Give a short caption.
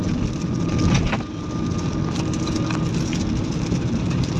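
Steady road noise inside a moving car on a rain-wet road: engine and tyre noise, with a few brief clicks.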